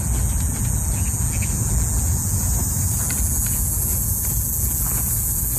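Cicadas buzzing in a steady, high-pitched, unbroken drone.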